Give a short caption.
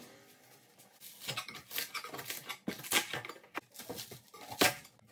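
Irregular clatter, knocks and scrapes of hand tools and hard materials being handled during renovation work.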